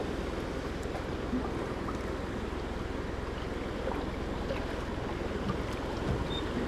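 Steady wind and sea noise around a small fishing boat, with a few faint clicks scattered through it.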